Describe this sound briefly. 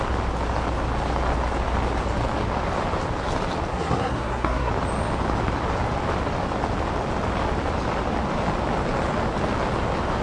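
Rain and city traffic on a wet street: a steady hiss of rain and tyres.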